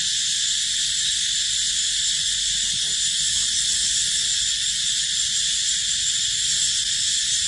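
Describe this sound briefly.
A steady high hiss that does not change, typical of a forest insect chorus, with faint, scattered soft sounds of a monkey biting and chewing mango beneath it.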